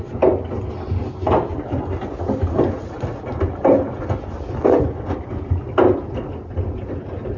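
Front-loading washing machine tumbling a load of laundry: a soft thud about once a second as the wet load drops in the turning drum, over a low steady hum.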